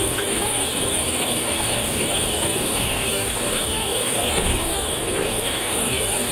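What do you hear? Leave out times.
Insignia top-load washing machine starting its quick wash: a short beep and a sharp click.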